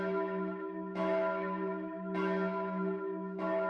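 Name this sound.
church bell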